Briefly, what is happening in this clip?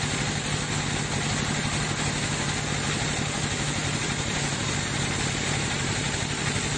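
Large band sawmill running steadily as its blade cuts lengthwise through a teak log, a constant machine drone with a thin high whine over it.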